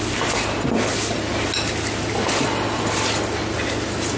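Hands kneading a ball of mozzarella and almond-flour fathead dough in a glass mixing bowl: soft handling noise with about four light knocks against the glass, over a faint steady hum.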